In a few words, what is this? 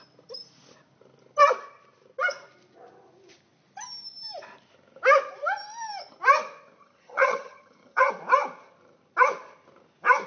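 dog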